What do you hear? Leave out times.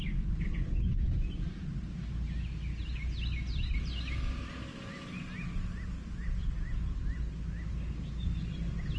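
Small birds chirping in runs of short, quick notes, over a steady low rumble.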